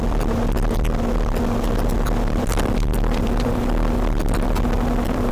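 Loud wind noise rushing over an action camera's microphone on a bicycle descending at about 40 mph, with a steady hum.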